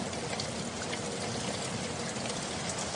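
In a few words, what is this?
water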